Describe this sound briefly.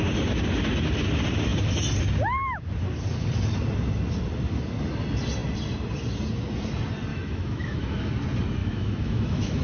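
Freight train cars rolling past close by.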